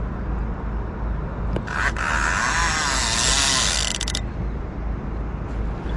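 Salmon fly reel's ratchet check buzzing for about two and a half seconds as the spool spins fast, then slowing into separate clicks as it stops.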